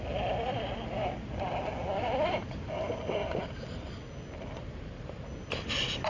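Axial Wraith RC crawler's electric motor and gear drivetrain whining in uneven bursts, with the pitch wavering as the throttle is worked while the truck crawls up a rock. A few sharp knocks come near the end.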